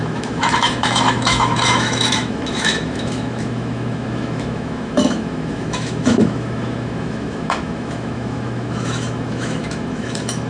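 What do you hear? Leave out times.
Metal hookah parts clinking and clattering as the chrome stem is handled and fitted onto the glass base.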